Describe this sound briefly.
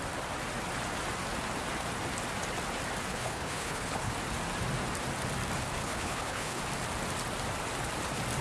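Steady rain on a surface, an even hiss with faint patter.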